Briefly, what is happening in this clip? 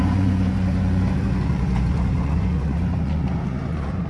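Ford Econoline van's V8 engine idling.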